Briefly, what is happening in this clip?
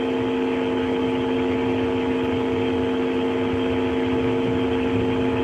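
Steady machinery hum: several fixed, unchanging tones over an even hiss.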